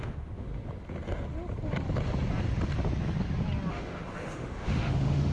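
Wind buffeting an action camera's microphone in the airflow of a tandem paraglider flight: a steady low rumble that gets louder about four and a half seconds in.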